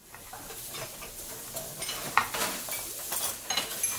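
Food sizzling in a hot frying pan: a steady hiss full of small pops that fades in at the start, with a few short clinks of cookware or utensils, the sharpest about two and a half seconds in.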